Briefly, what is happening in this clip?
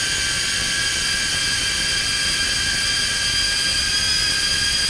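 Small multirotor drone's brushless motors and propellers whining at a high pitch, heard from the drone's own onboard camera.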